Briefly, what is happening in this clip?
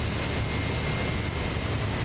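Turboprop engine and propeller of a de Havilland Canada DHC-3 Turbo Otter running steadily in flight, heard inside the cockpit, with a faint high whine over the loud steady noise.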